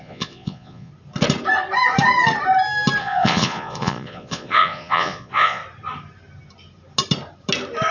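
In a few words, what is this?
rooster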